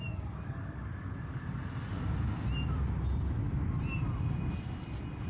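Kitten mewing: three short, high-pitched mews, the first right at the start, then two more a few seconds later and about a second and a half apart, over a steady low rumble.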